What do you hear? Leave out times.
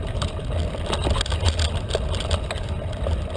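Felt carbon 29er mountain bike ridden at speed on a dirt trail: continuous tyre and drivetrain noise with many small rattles, clicks and knocks from the bumps, over a low rumble.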